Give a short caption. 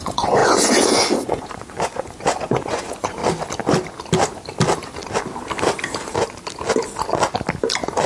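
Close-miked chewing and mouth noises of a man eating a mouthful of seafood jjajang (black bean sauce) meat and vegetables, steady smacking and clicking with a few louder stretches.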